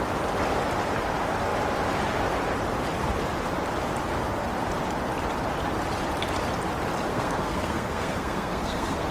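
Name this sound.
wind and water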